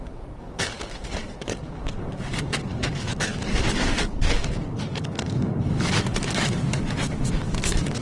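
Arctic wolf's footsteps, a run of irregular scuffs and crunches, with one heavy thump about four and a half seconds in as it pounces on small prey.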